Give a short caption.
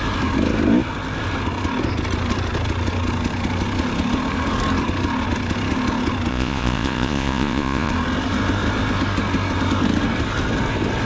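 Husqvarna dirt bike engine being ridden hard on an off-road race course, its note rising and falling with the throttle.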